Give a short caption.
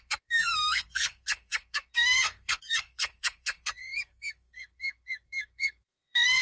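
Ground squirrel calling.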